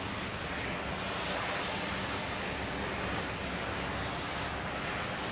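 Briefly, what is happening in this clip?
Steady, loud machinery drone with a wash of wind and water noise, unchanging throughout.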